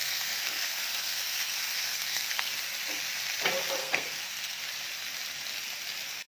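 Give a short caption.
Oats and chopped vegetables in water sizzling in a nonstick pan while a wooden spatula stirs them.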